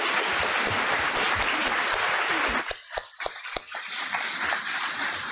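Audience applauding: dense clapping for about three seconds, then thinning out to scattered individual claps.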